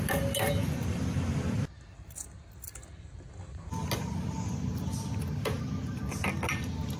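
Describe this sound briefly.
Metal utensils clinking against a stainless steel cooking pot in short, separate taps over a low steady hum. The clinks come in two clusters.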